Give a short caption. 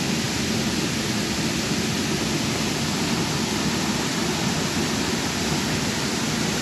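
Steady rush of water flowing and falling over rocks in a small stream, close to the microphone.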